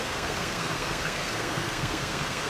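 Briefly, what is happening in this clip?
A steady, even hiss of outdoor background noise.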